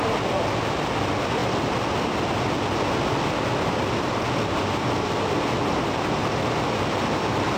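A rotary cement bag packer running, with the steady rushing noise and rumble of the packing machinery.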